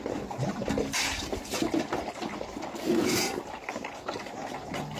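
Hounds waiting at their food bowls make small animal noises while food is served. Sharp knocks from the bowls come about a second in and again near two seconds, and a longer rustling burst comes a little past three seconds.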